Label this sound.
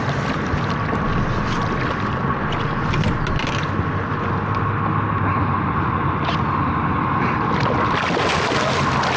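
fish splashing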